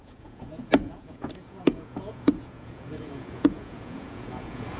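Claw hammer striking nails into a plywood patch on a wooden boat hull: about five sharp, unevenly spaced blows.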